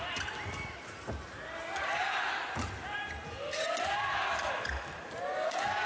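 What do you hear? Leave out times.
Badminton doubles rally: rackets striking the shuttlecock in quick exchanges, with shoes squeaking on the court mat and feet thudding.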